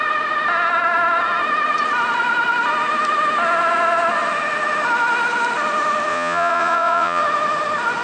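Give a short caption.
Ambulance two-tone siren sounding in an even high–low alternation, getting louder as the vehicle comes closer.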